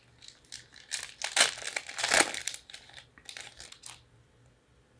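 Plastic trading card pack wrappers crinkling and tearing as a pack is ripped open, in a run of irregular crackles from about a second in to about four seconds in, loudest midway, then only faint handling.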